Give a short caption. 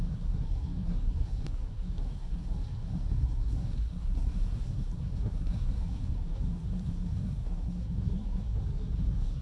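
Inside a moving car's cabin: a steady low rumble of road and engine noise while driving on a wet road.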